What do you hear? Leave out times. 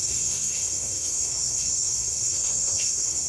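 Steady, high-pitched insect drone of a daytime chorus in grassland, with a few faint clicks.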